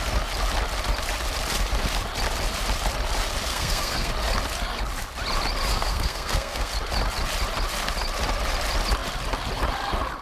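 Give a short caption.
Electric RC monster truck heard from a camera mounted on it, driving fast over grass and fallen leaves.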